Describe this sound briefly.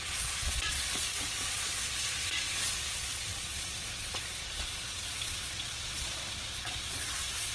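Meat sizzling as it fries in a black cauldron over a wood fire, a steady hiss throughout. Scattered sharp clicks and knocks come as the meat is stirred with a long wooden spoon.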